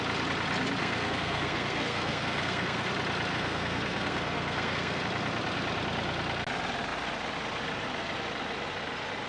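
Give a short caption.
Tractor engine running.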